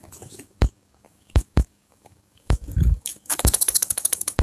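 A kitten scuffling with a hand on a quilted bedspread: scattered sharp taps, a soft thud about three seconds in, then a short burst of scratchy rustling of claws and fabric.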